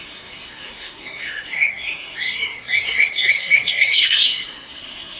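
Forest ambience: a steady hiss with birds singing over it, a run of short, quickly repeated chirps building from about a second in and dying away near the end.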